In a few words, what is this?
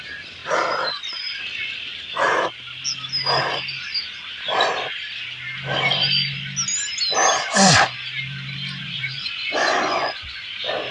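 bull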